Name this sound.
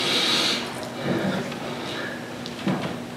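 breath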